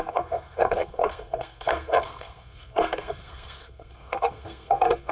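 Wrench on the steel nut and washer of a half-inch carriage bolt, tightening it to draw the bolt's head into the wood: a string of irregular metal clicks and clinks as the wrench is turned and refitted on the nut.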